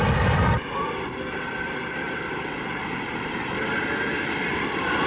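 A steady engine drone with a rushing noise and faint steady tones, growing a little louder near the end. A heavier low rumble cuts off about half a second in.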